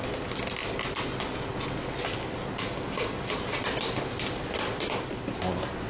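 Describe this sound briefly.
A paper label being peeled and unwrapped from a plastic microwave bacon cooker: faint, scattered crackles and sharp little clicks of paper and plastic being handled.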